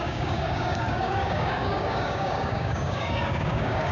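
Gym din of many voices chattering, with basketballs bouncing on a hardwood court in the background.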